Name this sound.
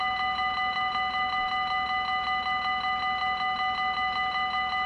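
crossing bell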